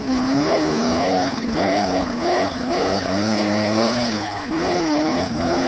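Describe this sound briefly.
Dirt bike engine revving up and down without a break as it is ridden under load up a steep dirt trail.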